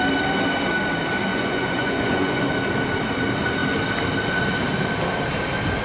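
Southeastern Class 395 high-speed electric train running past close by along the platform: a loud, steady rolling noise with a steady high whine over it.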